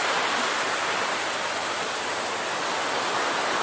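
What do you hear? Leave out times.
Sea surf.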